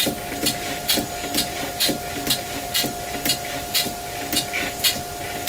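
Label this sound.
model steam engine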